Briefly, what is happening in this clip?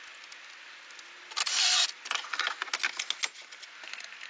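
Short bursts of a small cordless screwdriver driving the dash display's screws back in, among many clicks and rattles of plastic dash trim and parts being handled.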